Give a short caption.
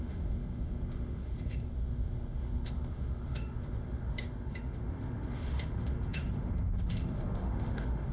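Scattered light metallic clicks and clinks of small brake parts being handled while the pad slides are greased, over a steady low hum from a heater.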